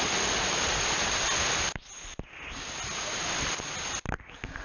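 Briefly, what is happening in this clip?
Water pouring and splashing right onto a waterproof action camera.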